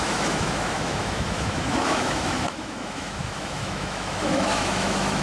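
Wind buffeting the microphone over moving water, with several swelling rushes of noise and one sharp click about two and a half seconds in.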